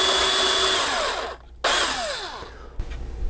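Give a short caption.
Handheld power drill with a 3/8-inch bit boring through the Monokote-covered side of a balsa model plane's fuselage. The drill runs in three goes.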